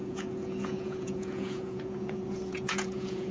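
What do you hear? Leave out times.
A cat playing with a feather wand toy: several sharp clicks and taps with a little rustling as it pounces and paws at the feathers, over a steady low hum.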